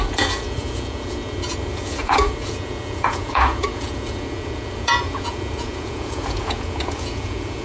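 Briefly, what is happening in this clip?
Wide metal spatula cutting a portion from a casserole and knocking and scraping against its glass baking dish: about ten scattered sharp clinks.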